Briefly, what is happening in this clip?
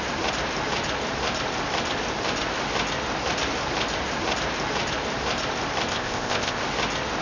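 Newspaper rotary printing press running at speed.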